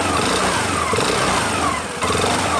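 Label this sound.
scooter engine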